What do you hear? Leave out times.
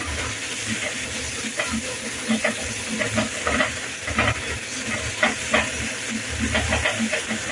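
Wooden spatula stirring and scraping onion-tomato masala in a metal kadai, with irregular scrapes over a steady sizzle of the masala frying in oil.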